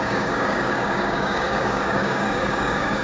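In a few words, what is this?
blowtorch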